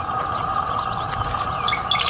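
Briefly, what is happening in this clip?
Marsh wren singing.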